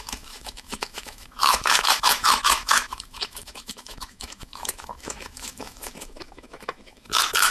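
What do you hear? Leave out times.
Close-up chewing and biting of breaded boneless chicken wings, in two spells of rapid crunching.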